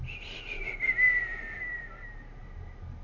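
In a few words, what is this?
whistling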